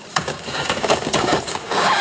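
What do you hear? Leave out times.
Plastic electrical connectors and wiring harness in a car door being handled and plugged back in: irregular rustling and knocking of wires and plastic, with a few sharp clicks as connectors latch.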